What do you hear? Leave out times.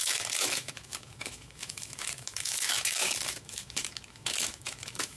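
Foil trading-card pack wrappers being torn open and crinkled.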